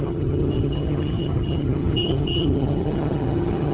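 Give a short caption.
Motorcycle engine running under way with wind noise.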